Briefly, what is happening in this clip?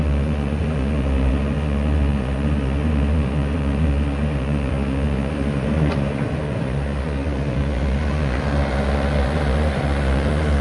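Komatsu PC110 crawler excavator's diesel engine running steadily while its hydraulics swing the upper structure and move the boom.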